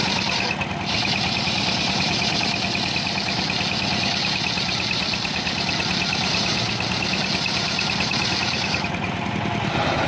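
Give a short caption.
Engine-driven homemade circular sawmill running steadily while its large blade rips mahogany logs into beams and boards.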